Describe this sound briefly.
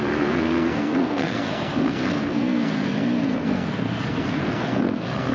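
Dirt bike engine heard on board while riding a motocross track: the pitch climbs and drops again and again as the rider opens and closes the throttle and shifts through the gears.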